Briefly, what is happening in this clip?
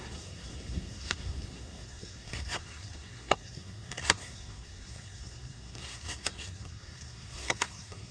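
A knife chopping onion on a plastic cutting board.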